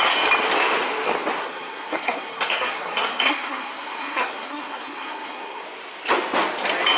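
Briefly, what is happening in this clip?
Automatic screen printing machine for glass and plastic bottles running: dense mechanical clatter and sharp knocks.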